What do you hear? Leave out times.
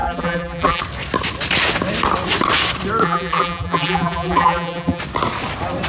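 Pickleball rally.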